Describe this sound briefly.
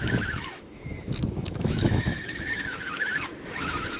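Wind buffeting the microphone while a spinning reel is cranked to bring in a small striped bass.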